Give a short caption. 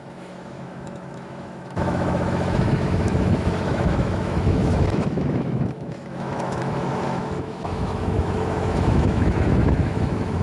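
Steady engine hum of a fishing boat, with wind noise on the microphone.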